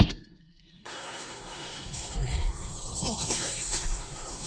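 A sharp knock, then almost a second of near silence, then steady rough rustling and rumbling as a hunter moves quickly through dry brush with his shotgun, the body-worn camera jostling.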